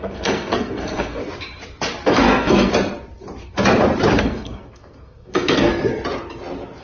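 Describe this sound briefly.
A motorcycle's plastic outer fairing shell being worked loose and lifted off, making irregular knocks, bumps and scrapes against the bike.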